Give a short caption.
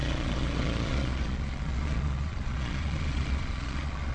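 KTM 690 Enduro single-cylinder motorcycle engine running under way off-road, with a heavy low rumble throughout.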